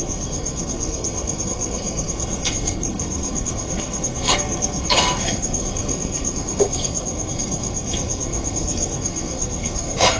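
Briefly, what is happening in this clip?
A cricket trilling steadily in a single high pitch.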